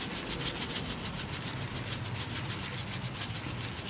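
Hand-twisted salt grinder grinding salt over a bowl, a fast, even run of scratchy, rasping strokes.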